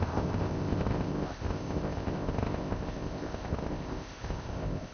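Tour boat's engine running steadily, with wind buffeting the phone's microphone in a dense, loud rumble.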